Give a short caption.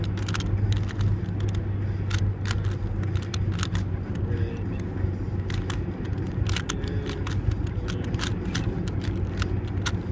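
Plastic 3x3 Rubik's cube being twisted fast by hand: quick irregular clicks and clacks as the layers turn and snap into place, over a steady low rumble.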